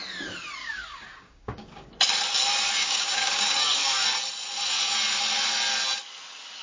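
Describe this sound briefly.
A run of knocks and clatters.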